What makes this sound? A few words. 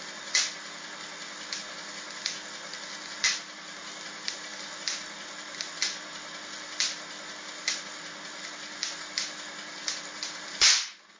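electric spark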